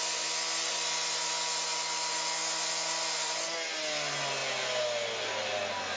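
Petrol-powered rescue cut-off saw running at full throttle, its abrasive disc grinding through a steel roller shutter. About three seconds in it is eased off and its engine speed drops.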